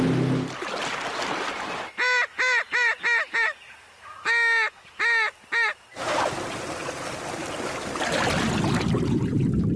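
An outboard boat motor running steadily, cutting off about half a second in. Then a hand-blown waterfowl call gives about eight short calls in two quick runs, followed by a steady rushing noise.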